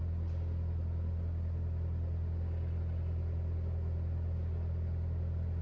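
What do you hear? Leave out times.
Skid steer loader's engine running steadily.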